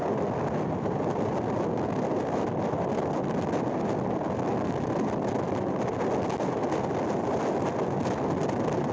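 Steady wind rushing over the microphone, mixed with the road and engine noise of a car driving at speed.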